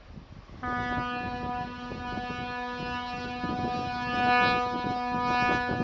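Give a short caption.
A ship's horn sounding two long, steady blasts.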